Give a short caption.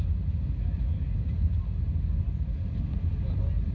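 Steady low rumble inside the cabin of an Airbus A321neo rolling on the ground after landing, engines at idle.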